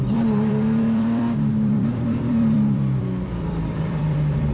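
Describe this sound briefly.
A race car's V6 engine heard from inside the cockpit at racing speed.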